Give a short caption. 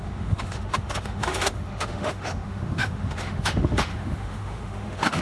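Volvo road-rail excavator's diesel engine running steadily.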